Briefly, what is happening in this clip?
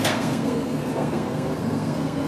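Roofing-sheet roll forming machine running, its forming rollers turning with a steady drone. Sharp metallic knocks come now and then.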